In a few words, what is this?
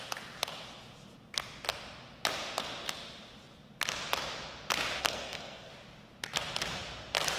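hand slaps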